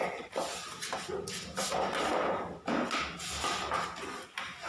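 Steel spatula scraping skim coat across a plastered wall in irregular strokes, with a few sharp clicks of the tool.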